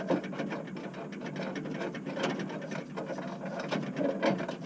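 Ratchet spanner clicking rapidly and steadily as a nut is run onto a bus fuel tank's mounting.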